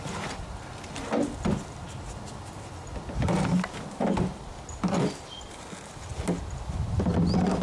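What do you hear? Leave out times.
A dog rummaging in a campsite food cooler: irregular knocks, thuds and rustling scrapes as it noses through the cooler and its contents.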